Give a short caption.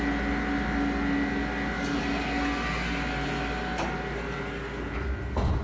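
Kone elevator arriving at the landing over a steady hum.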